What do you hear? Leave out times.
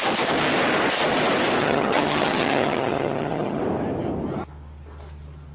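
Several rifles firing together on an indoor range: rapid, overlapping shots that echo off the walls.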